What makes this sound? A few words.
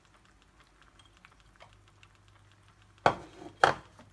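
spoon and bowl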